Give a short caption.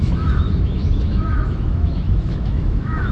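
Birds calling.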